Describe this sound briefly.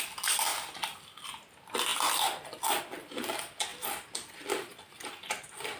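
Close-miked eating by hand of rice with fried kerupuk crackers and side dishes: steady wet chewing and mouth clicks.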